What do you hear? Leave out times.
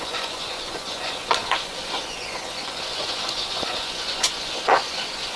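Sharp clicks and taps of hand tools on a circuit board as a push-button switch is desoldered from an induction cooker's control board.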